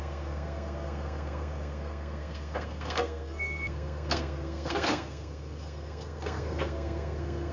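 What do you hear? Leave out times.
Hitachi hydraulic excavator digging: its diesel engine drones steadily, with a hydraulic whine that comes and goes as the boom and bucket move. Sharp metallic clanks and knocks from the bucket and arm sound at irregular intervals, a handful of them loud.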